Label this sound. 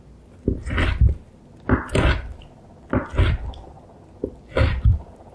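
knife chopping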